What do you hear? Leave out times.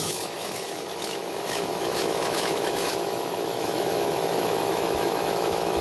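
Irregular scrubbing and rubbing strokes on a cloth vehicle seat's upholstery, over the steady hum of a running motor. The strokes are thickest in the first two-thirds.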